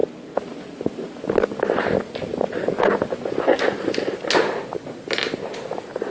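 A kitten playing with a bottle cap on a wooden parquet floor: a run of small clicks, knocks and scrabbling, with two sharp knocks standing out about a second in and two and a half seconds in.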